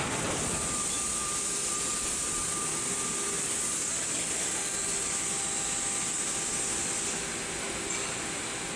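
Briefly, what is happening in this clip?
Steady hiss and hum of machinery in a railway wagon repair shed.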